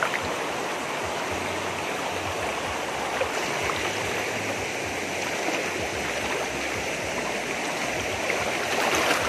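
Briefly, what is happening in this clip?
Shallow forest stream running over rocks, a steady rushing wash of water.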